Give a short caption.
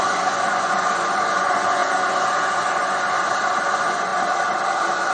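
2018 Triumph Tiger 800 XRt's inline-three engine running at a steady cruising speed, its note holding even, over a constant rush of wind and road noise.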